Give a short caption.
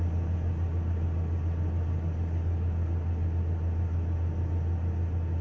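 Tractor engine running steadily at working speed, heard from inside the cab as a loud, even low drone.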